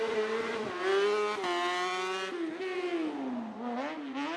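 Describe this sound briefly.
Honda 600cc motorcycle engine in a Piaggio Ape Car Proto, revving hard and dropping back over and over as it accelerates and brakes between cones. Tyres squeal at times.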